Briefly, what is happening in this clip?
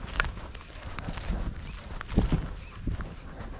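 Footsteps walking steadily along a dry grassy path, in an uneven run of soft steps.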